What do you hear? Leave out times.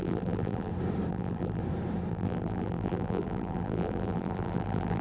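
Steady in-cabin drone of a Mercedes-Benz 300D's five-cylinder 2.5-litre diesel engine cruising at highway speed around 60 mph, running smoothly, mixed with constant tyre and wind noise.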